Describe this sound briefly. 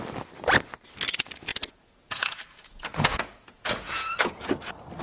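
A quick run of clicks, clacks and rattles: snowboards being clamped into a car roof rack, keys jangling and a door deadbolt being turned.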